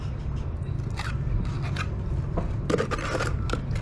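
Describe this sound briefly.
Metal putty knife scraping and smearing a stiff wet cement mix onto a propeller's hub and nut, in short irregular strokes, over a steady low hum.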